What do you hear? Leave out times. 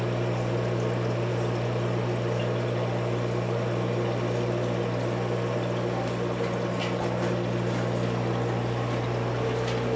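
Reef aquarium's pumps running.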